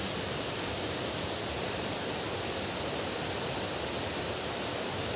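Steady, even rushing hiss of outdoor background noise, with no distinct events.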